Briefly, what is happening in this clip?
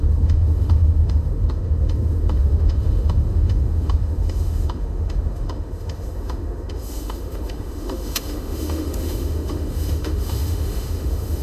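Cabin noise of a Skoda Octavia 2.0 TSI driven slowly on snow on studded Nokian Hakkapeliitta 10 tyres: a steady low rumble from engine and road, without the stud hum heard on asphalt.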